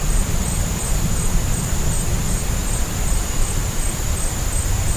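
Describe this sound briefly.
Steady, high-pitched insect trill, finely pulsed and unbroken, over an uneven low rumble.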